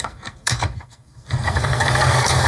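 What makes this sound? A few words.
model train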